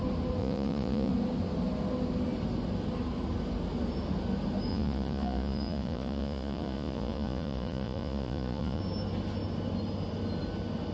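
Madrid Metro Line 5 electric train running on the rails, a steady dense rumble of wheels on track with a few faint, brief high squeals.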